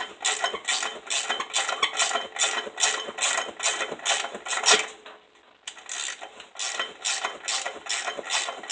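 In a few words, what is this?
ratchet wrench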